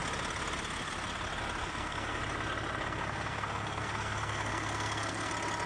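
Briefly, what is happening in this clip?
Diesel engine of a 2000 Freightliner Century Class 120 semi-truck idling steadily, heard close up at the open engine bay.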